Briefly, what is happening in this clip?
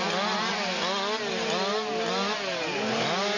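Several two-stroke chainsaws run at once, revving up and down as the competitors cut the pegs off poles during limbing.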